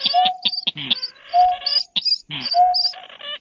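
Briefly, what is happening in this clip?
Recorded calls of greater painted-snipe and rail mixed together.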